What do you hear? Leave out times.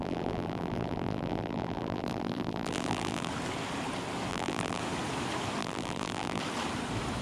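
Heavy sea swell surging and washing over the shore rocks: a steady rush of surf.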